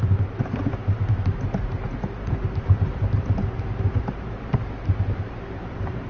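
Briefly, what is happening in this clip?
Typing on a computer keyboard in irregular runs of keystrokes with short pauses, over a steady low hum.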